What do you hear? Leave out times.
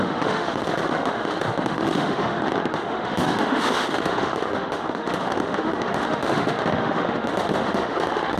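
Many fireworks and firecrackers going off at once: a dense, unbroken crackle of rapid pops and bangs with no pause.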